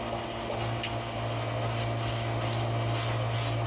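Steady low hum, with a couple of faint ticks about a second in.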